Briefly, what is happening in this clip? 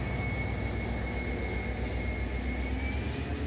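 KORAIL diesel locomotive idling.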